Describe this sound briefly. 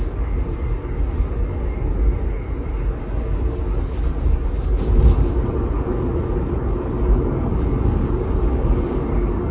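Low road rumble inside a 2018 Tesla Model 3's cabin while driving.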